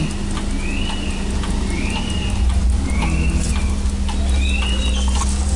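Favre-Leuba 8-day travel alarm clock ticking faintly. Behind it, a short high chirp that rises and falls repeats every second or two.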